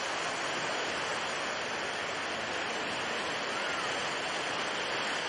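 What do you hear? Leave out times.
Steady rushing roar of rough sea and breaking surf, with no separate wave crashes standing out.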